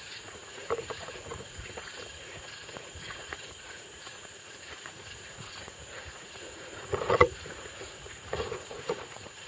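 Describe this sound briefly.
People walking over grass at night: scattered, irregular footfalls and handling knocks.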